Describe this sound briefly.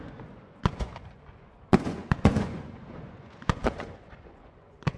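Professional aerial firework shells, up to 4-inch, bursting one after another in a display.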